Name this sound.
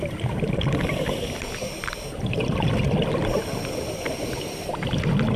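water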